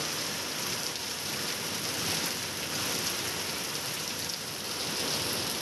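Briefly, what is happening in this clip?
Steady rain falling on wet ground and roofs, a dense even hiss.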